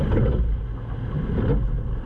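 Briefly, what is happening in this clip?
Rowing shell under way, stroke after stroke.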